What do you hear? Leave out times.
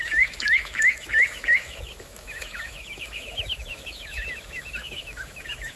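Ducklings peeping in quick runs of short, high notes, with pauses between the runs.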